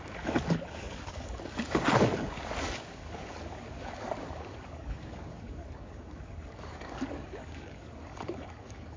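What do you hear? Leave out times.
Small waves of a calm sea lapping and splashing in shallow water over stones.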